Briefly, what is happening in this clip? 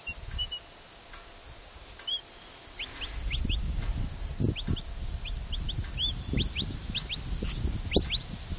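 Birds chirping.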